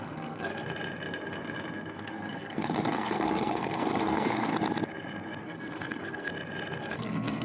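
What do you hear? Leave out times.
Glass marbles rolling down a wooden zigzag marble-run slope, a dense rattle of clicks as they knock against each other and the carved wooden walls.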